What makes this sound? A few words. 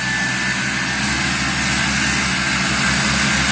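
tractor engine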